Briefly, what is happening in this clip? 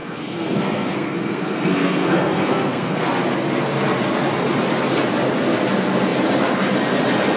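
Aircraft passing overhead.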